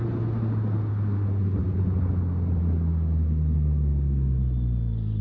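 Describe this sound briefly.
SRK 400 motorcycle engine and exhaust under way.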